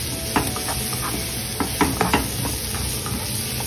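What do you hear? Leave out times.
Sliced carrots, bell pepper and onion sizzling in oil in a non-stick frying pan while a spatula stirs them, with irregular scrapes and taps of the spatula against the pan over a steady frying hiss.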